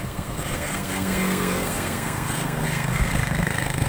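Motorcycle engines running as they pass along the road, a steady engine hum that shifts in pitch as each goes by.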